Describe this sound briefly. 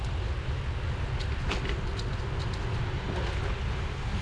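Steady low wind rumble on the microphone of a camera riding on a moving road bike, over tyre and road noise and city traffic.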